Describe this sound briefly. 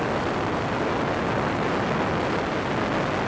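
Weight-shift motorized hang glider (trike) in cruising flight: the engine and pusher propeller run steadily under a constant rush of wind over the wing-mounted microphone.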